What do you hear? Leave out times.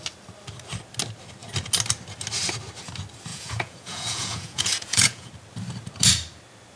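Stainless steel stove panels and a gas burner being handled and fitted together by hand: scattered light metal clicks and short scrapes, with a few sharper clicks.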